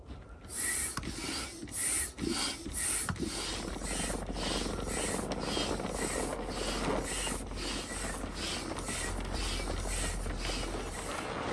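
Red hand air pump worked in repeated strokes to inflate an inflatable roof tent, each stroke a rasping rush of air. The first few strokes are spaced about a second apart, then the pumping settles into a quicker, steady rhythm.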